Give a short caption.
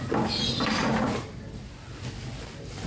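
Cardboard box rustling and scraping as a bubble-wrapped rice container is pulled out of it.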